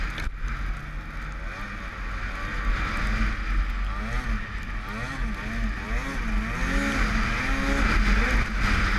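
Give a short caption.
Arctic Cat M8000 snowmobile's two-stroke twin engine running under throttle through deep powder, its pitch rising and falling with the throttle.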